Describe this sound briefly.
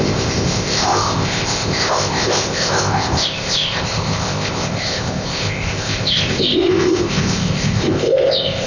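Chalkboard duster wiping a blackboard in quick repeated strokes, a steady scratchy rubbing.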